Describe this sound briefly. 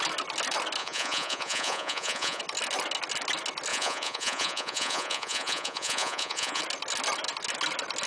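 3 HP Harvard Stickney hit-and-miss engine running, with a fast, steady mechanical clatter throughout.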